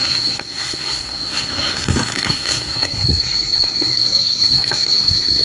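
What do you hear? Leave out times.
Steady, high-pitched chirring of insects in the garden vegetation, unbroken throughout. Now and then it is cut by short clicks and rustles of plants being brushed or handled.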